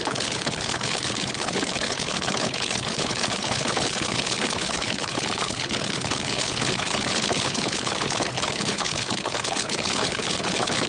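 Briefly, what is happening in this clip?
Heavy hail pelting a car's roof and windscreen, heard from inside the car: a dense, steady clatter of countless hard ticks.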